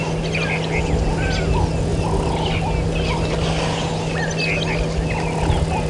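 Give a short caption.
Wild birds chirping and calling in short bursts, over a steady low electrical hum.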